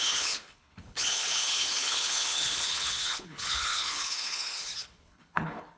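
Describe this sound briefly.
Cordless drill boring into a wooden plank in four runs, its whine shifting in pitch as the bit bites.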